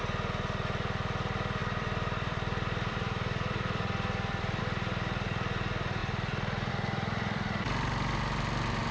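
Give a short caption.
Simplicity 2010 garden tractor's engine running steadily under load as it pulls a cultivator through the soil.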